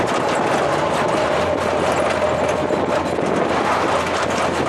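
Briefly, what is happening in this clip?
Motorised tuk-tuk on the move: its open metal-railed rear body clattering and rattling steadily over the running engine and rushing air.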